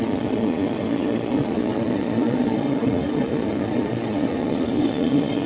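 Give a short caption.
Steady mechanical hum and rumble with a low droning tone.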